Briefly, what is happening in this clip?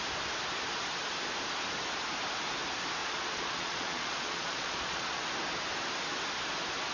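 Hōryū Falls, a tall waterfall plunging into its pool: a steady, dense rush of falling water that never changes.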